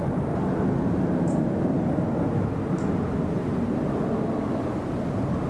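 Steady low rumble of distant engine noise outdoors, swelling slightly early on, with a few faint short high chirps over it.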